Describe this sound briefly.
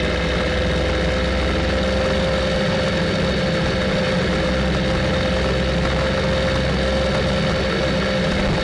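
Motorcycle engine running steadily while cruising.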